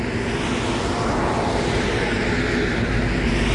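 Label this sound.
vehicle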